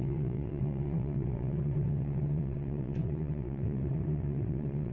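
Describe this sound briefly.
Steady rumbling cabin noise inside an Airbus A350-900 in flight, from its Rolls-Royce Trent XWB engines and the airflow over the fuselage.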